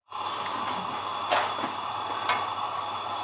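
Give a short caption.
Hot ghee being poured through a small wire-mesh strainer into a wok: a steady pouring splash with small crackles.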